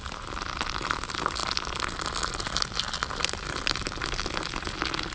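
Just-boiled water pouring in a thin steady stream from a stainless steel Klean Kanteen into a disposable cup, a faint continuous trickle and splash as the cup fills.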